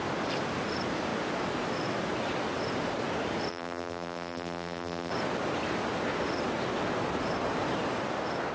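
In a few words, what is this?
cricket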